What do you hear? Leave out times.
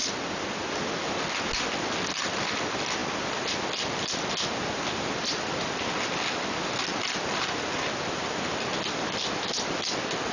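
The plastic layers of a Cube4You 3x3x7 cuboid twisty puzzle click and clack as they are turned by hand, in irregular sharp clicks with short pauses.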